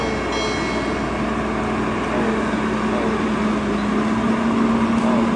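Amphibious pontoon-track excavator's diesel engine running steadily, a low hum that grows a little louder in the second half as the machine works its boom.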